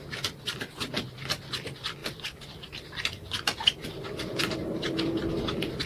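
Playing cards being dealt one at a time from the hand onto piles on a hard floor, sorted by suit: a string of light card clicks and slaps, a few a second.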